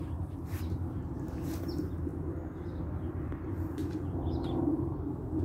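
Outdoor yard ambience: a steady low rumble with a few faint bird chirps now and then.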